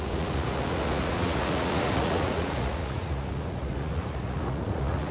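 Sea waves washing, a steady wash of noise that swells a little about two seconds in.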